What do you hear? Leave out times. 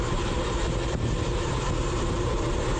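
Wind and road noise on a road bike's onboard GoPro at race speed: a steady rush with a low hum underneath.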